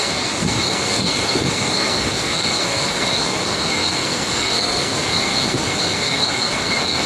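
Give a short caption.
Evening chorus of insects: steady high chirring at several pitches, one of them a fast, pulsing trill. A few soft, low thuds come through now and then.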